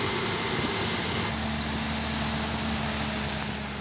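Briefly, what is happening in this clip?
A Claas combine harvester running while unloading grain through its auger, a steady mechanical din.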